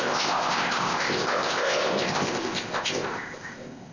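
Audience clapping with a few voices mixed in, fading away near the end.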